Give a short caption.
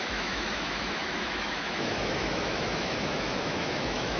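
Fast-flowing flash-flood water rushing in a steady, even rush.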